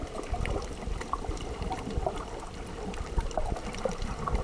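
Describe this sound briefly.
Muffled underwater water noise picked up by a camera held below the surface: uneven swishing and gurgling over a low rumble, with scattered sharp clicks.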